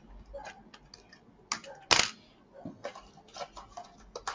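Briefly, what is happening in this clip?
Light clicks and ticks of a plastic laptop case being worked open at its clips.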